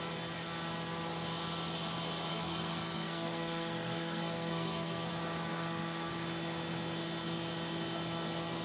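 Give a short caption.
Drone-scale propeller on a brushless-motor test stand spinning steadily at about 5,000 RPM: a faint, steady hum with a thin high whine above it.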